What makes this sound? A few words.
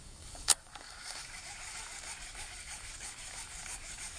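fishing reel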